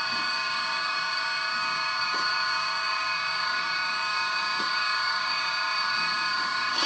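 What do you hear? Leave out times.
DJI Phantom 2 quadcopter's brushless motors spinning with no propellers fitted.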